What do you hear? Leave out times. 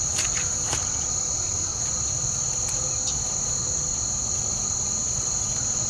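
Steady insect chorus of crickets, a continuous high-pitched trilling.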